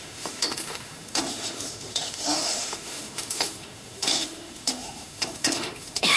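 Steel spatula scraping and clinking against a steel kadhai as pan-fried taro-leaf rolls are lifted out, with a little leftover oil sizzling. There is a louder scrape and clatter near the end.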